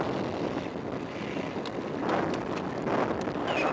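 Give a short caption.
Wind rushing over the microphone and tyre noise of a mountain bike descending a paved road, with scattered clicks and rattles as it runs over cracked pavement.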